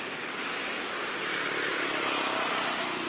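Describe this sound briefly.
Broad outdoor rushing noise with no clear tones.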